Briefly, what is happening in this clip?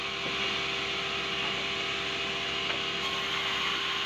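Sawmill band saw running steadily and cutting rubberwood planks as they are fed through the blade, a continuous rasping saw noise.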